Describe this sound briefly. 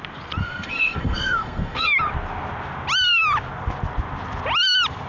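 Young kittens meowing over and over: short, high-pitched calls that rise and fall in pitch.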